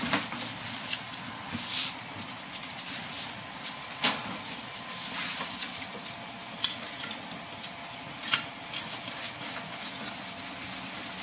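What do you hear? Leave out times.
A kitten and ferrets scrambling about in a wire pet cage: irregular scratching and scuffling, with scattered knocks and rattles against the cage, its plastic tray and its wooden ramp.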